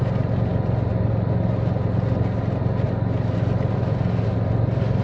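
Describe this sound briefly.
Steady low mechanical hum, like a motor or engine running, with a few light clicks from handling food and utensils.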